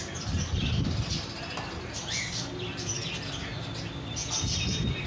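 Many small caged parrots (budgerigars, lovebirds and cockatiels) chirping over one another in quick, overlapping calls, with some low thumps about half a second in and again near the end.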